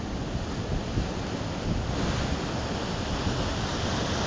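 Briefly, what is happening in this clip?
Heavy storm surf breaking and washing up the beach in a continuous rush, swelling into louder hiss as each wave breaks. Wind buffets the microphone with low rumbles.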